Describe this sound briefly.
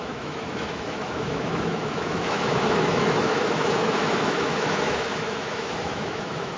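Ocean surf breaking and washing up on a sandy beach.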